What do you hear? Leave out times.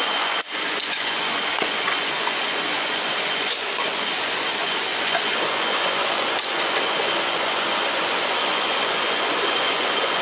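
Steady tropical-forest ambience with insects droning on a few constant high pitches, broken by a handful of sharp clicks and taps from a knife whittling wood.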